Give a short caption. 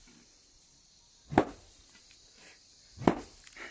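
A long wooden stick beating a heap of dried finger millet on a stone floor to thresh the grain.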